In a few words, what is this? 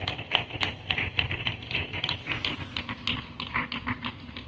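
applause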